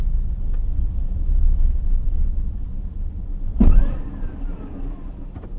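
Vehicle engine running, then about four seconds in a sharp bang from the transmission followed by a whine that falls in pitch over about two seconds, the sound of the reverse gear failing. A lighter click comes near the end.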